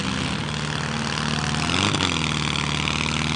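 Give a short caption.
Demolition-derby compact cars' engines running hard and revving up and down repeatedly as the cars push against each other.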